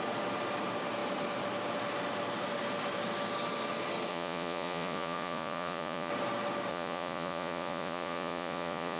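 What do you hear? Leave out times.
OH-58 Kiowa helicopter's turbine engine and rotor system heard from inside the cockpit in flight: a loud, even roar with a steady high whine running through it.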